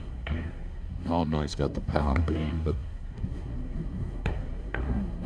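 A few sharp clicks of pool balls, the cue tip striking the cue ball and balls knocking together, with a man's voice talking in between on the broadcast commentary.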